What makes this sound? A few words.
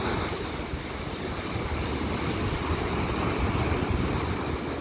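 sea waves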